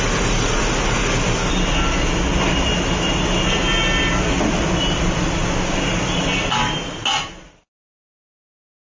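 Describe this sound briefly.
Gulab jamun deep-frying in hot oil on a low flame.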